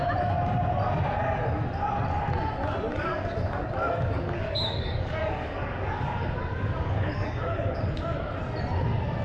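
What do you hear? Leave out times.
Basketball bouncing on a hardwood gym floor during play, in a large gym hall, with voices from players and spectators throughout.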